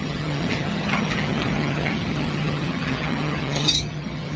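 Metal tools and engine parts clinking as they are handled: a few light clinks, then one sharp ringing clink about four seconds in, over a steady low hum.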